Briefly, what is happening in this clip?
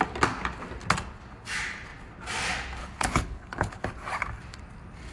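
Plastic and metal car trim-removal tools being handled and worked, making irregular scrapes, rubs and sharp clicks.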